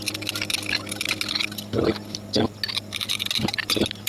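A small piece of glass being chipped and scraped at its edge by hand: a quick, irregular run of fine, crisp clicks and gritty scratches, with a few duller taps.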